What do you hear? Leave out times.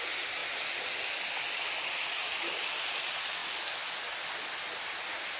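Waterfall splashing into its pool: a steady rushing hiss with no breaks.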